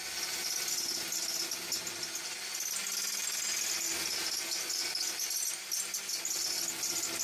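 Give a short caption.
Corded electric drill running steadily as the motor of a homemade wood lathe, with a hand chisel held against the spinning wooden workpiece, giving a rough cutting rasp over the motor's whine.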